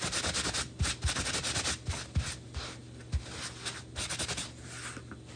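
Wax being rubbed by hand over small wooden cutouts: runs of quick back-and-forth scratchy strokes with short pauses between them, and a few soft low bumps against the work surface.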